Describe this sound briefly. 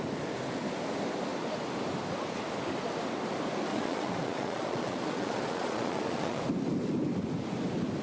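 Sea surf breaking and washing up a sandy beach, a steady rushing noise, with wind buffeting the microphone.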